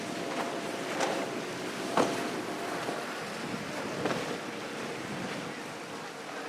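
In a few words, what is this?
motorboat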